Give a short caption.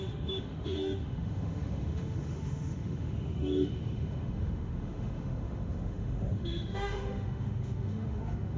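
Steady rumble of road traffic on a busy city street.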